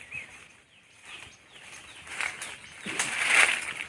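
Leaves and branches of a mango tree rustling as a climber moves down through it, building up and loudest near the end, with a few faint bird chirps at the start.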